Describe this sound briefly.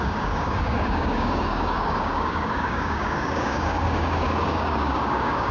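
Road traffic on a wide multi-lane city street: a steady rush of cars and tyres that swells and fades as vehicles pass.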